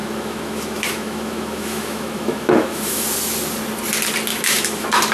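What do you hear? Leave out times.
Camera gear and plastic packaging being handled on a table: a few light clicks and one louder knock.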